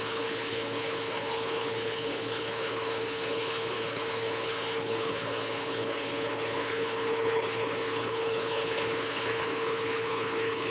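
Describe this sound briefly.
Powermate Cyclone PWB163150E walk-behind leaf blower, a four-stroke gas engine driving a fan, running steadily as it blows leaves: an even engine drone with a steady tone over a loud rush of air.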